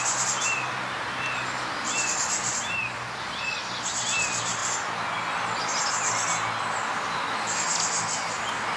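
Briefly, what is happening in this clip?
Thrush calling in a tree: a run of short, quick chirping notes, repeated in a string, with fainter scattered notes later.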